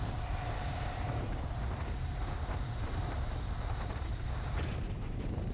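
Steady wind buffeting on the microphone mixed with the running of a motorized bicycle's small four-stroke engine, riding at speed during its break-in run.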